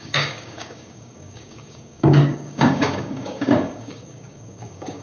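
Stainless-steel mixer-grinder jar being handled: its lid pressed shut and the jar set down and fitted onto the motor base, giving a few knocks and clicks, the loudest a little over one and a half seconds in.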